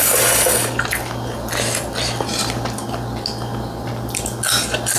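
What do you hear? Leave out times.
Fried rice being chewed, with sharp clicks and scrapes of a metal spoon against a ceramic bowl.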